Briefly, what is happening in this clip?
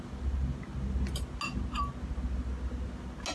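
Chewing a mouthful of noodles.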